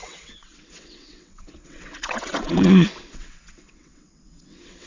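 A hooked palometa thrashing and splashing at the water's surface on a fishing line. A man gives one short drawn-out exclamation about three seconds in, the loudest sound here.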